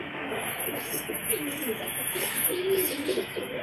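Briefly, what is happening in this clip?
Male highflyer pigeons cooing.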